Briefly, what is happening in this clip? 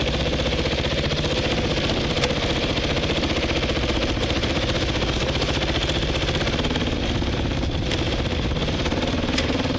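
Dirt bike engine running loud and close, its pitch rising and falling with the throttle as the bike picks its way along a rough trail, over a heavy low rumble.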